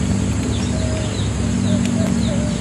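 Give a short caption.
Outdoor ambience of birds calling: many short high chirps repeating throughout, with short wavering lower calls, over a steady low rumble.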